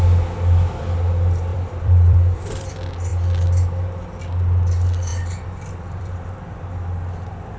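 A loud low hum that swells and fades, with a few faint, short, high chirps from budgerigars scattered through it.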